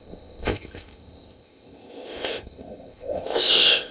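Handling noises as a caught bass is held and worked off the hook by hand: a sharp click about a second in, then rustling, and a louder burst of hissy noise near the end. A faint steady high whine runs underneath.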